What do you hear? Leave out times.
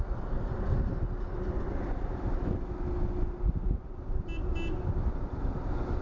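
Motorcycle riding on a busy highway: engine running steadily under heavy wind rumble on the microphone.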